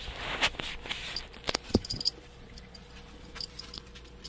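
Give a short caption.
Roborovski dwarf hamsters eating from a food bowl of seed mix: faint, scattered small clicks of nibbling and scrabbling among the seeds and bedding.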